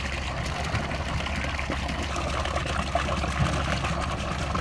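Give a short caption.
Water pouring and splashing while raw mutton is washed in a metal pot, a steady rush of water.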